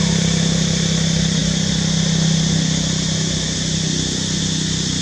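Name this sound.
engine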